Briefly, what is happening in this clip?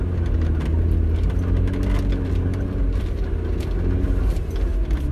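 A Jeep driven slowly over rough dirt tracks and slopes: the engine runs with a low rumble and its pitch rises and falls with the throttle. Scattered knocks and rattles come from the body as it goes over the ruts.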